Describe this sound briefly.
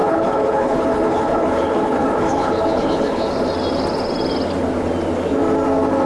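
A long, steady horn chord of several tones sounds over a low hum.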